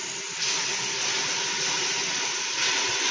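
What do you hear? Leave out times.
Grated tomato sizzling as it fries with onion, garlic and carrot in a stainless steel pot while being stirred.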